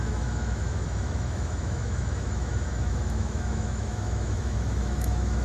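Steady low rumble of distant engine noise, with a faint click near the end as small bonsai scissors snip a Dawn Redwood shoot.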